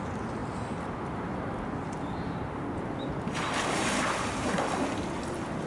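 Polar bear splashing in its pool: a burst of splashing water about three and a half seconds in, lasting just over a second, over a steady rushing noise.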